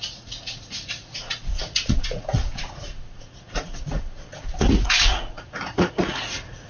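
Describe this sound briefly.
Boxer dogs' claws and paws clicking and tapping faintly on a laminate floor and rug as they move about.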